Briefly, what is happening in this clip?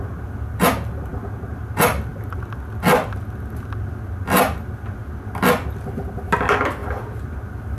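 Steel kitchen knife chopping through a green palm frond onto an end-grain wooden cutting board, each cut ending in a sharp knock of the blade on the wood.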